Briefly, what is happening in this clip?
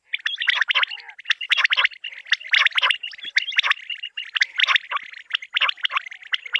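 Common quail calling: fast runs of short, high-pitched notes in clusters, repeated with only brief pauses.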